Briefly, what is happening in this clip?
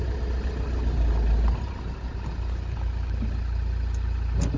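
Wind buffeting the microphone: a steady low rumble that grows louder.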